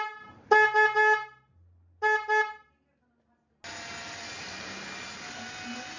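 Screaming Banshee mini electric horn on a Sur Ron electric dirt bike being tested: about six short honks in three quick bursts, one steady fairly low pitch. After a break of about a second, a cordless drill runs steadily, boring out a mounting hole.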